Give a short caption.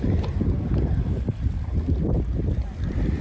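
Wind buffeting the microphone: a steady low rumble that rises and falls in gusts.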